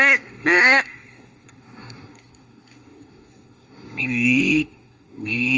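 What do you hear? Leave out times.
Mouth-blown duck call sounding a run of four quick, loud quacks, each falling in pitch.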